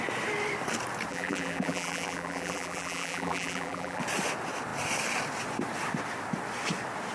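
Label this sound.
footsteps in snow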